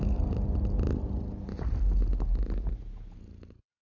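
A cat purring, a low rumbling sound that fades out shortly before the end.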